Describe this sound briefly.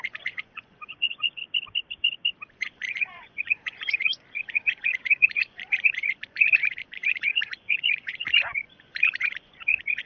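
Female common quail (batair) calls, the kind used as a lure for quail hunting: a dense, rapid run of short high chirping notes with a few brief pauses and a few faint low knocks.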